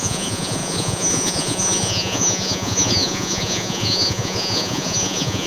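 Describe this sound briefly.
Songbird nestlings begging at the nest.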